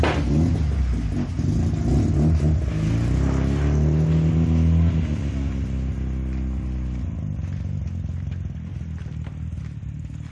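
Mazda RX-7's rotary engine revving as the car pulls away, its pitch climbing over a few seconds, then fading as the car drives off.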